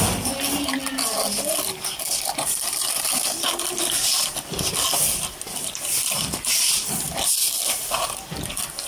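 Three puppies lapping milk from a shallow pan, with a quick, irregular run of wet licking and smacking clicks.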